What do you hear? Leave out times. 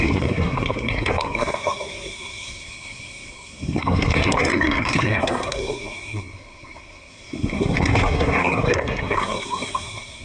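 Scuba diver breathing underwater.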